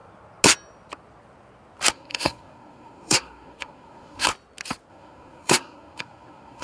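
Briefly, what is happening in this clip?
Worker Seagull spring-powered foam half-dart blaster fired over and over.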